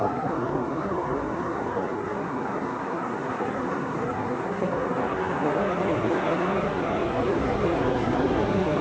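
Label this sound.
surf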